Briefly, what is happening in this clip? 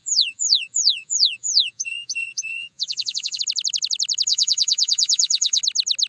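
Timbrado canary in breeding condition singing.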